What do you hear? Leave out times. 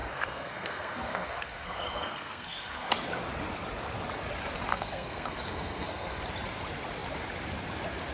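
Shallow woodland river running over rocks, a steady rushing.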